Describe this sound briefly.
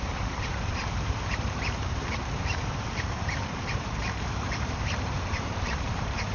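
Outdoor ambience: a steady low rumble.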